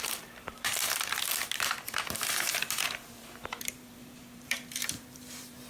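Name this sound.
plastic bag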